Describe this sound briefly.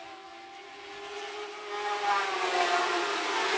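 Lightning sprint cars' high-revving motorcycle engines running on a dirt oval.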